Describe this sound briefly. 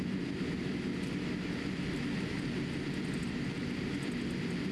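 Boeing 787-8 jet airliner taxiing, heard from inside the cabin: a steady low engine-and-rolling rumble with a faint steady whine above it.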